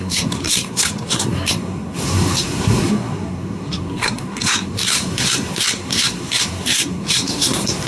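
Precision screwdriver driving a small Phillips screw into a laptop's drive bracket: a run of sharp clicks, about four a second, that pauses for a couple of seconds midway and then starts again.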